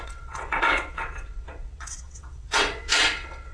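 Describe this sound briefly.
Steel bolts, washers and pulley hardware clinking and rattling in short scattered bursts as they are handled and fitted onto a steel bracket by hand.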